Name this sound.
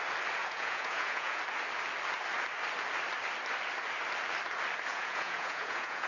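applause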